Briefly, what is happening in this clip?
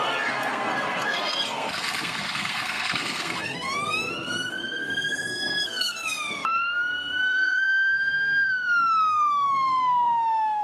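UK emergency-vehicle sirens, police vans and cars among them, heard in several short clips. A slow rising-and-falling wail switches to a fast yelp.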